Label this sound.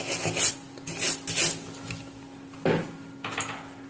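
toothbrush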